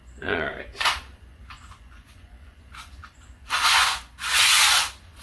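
Spray cleaner hissing out in short bursts, two about three and a half and four and a half seconds in and a third at the very end, with a rustle and a sharp click about half a second in.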